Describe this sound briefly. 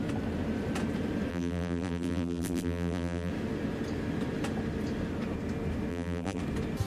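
Cabin noise inside an Airbus A350-900 taxiing after landing: a steady low rumble with a faint thin whine and a few light clicks.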